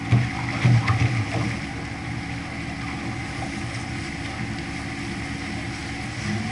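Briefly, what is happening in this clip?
Canal tour boat under way: its engine runs steadily along with the rush of water and air.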